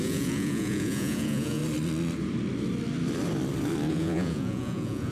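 Motocross dirt bike engines revving hard as the bikes climb past one after another, the pitch rising and falling with the throttle and gear changes.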